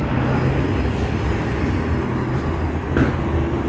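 A steady low mechanical rumble with a faint hum, like a vehicle engine running. There is a short knock about three seconds in.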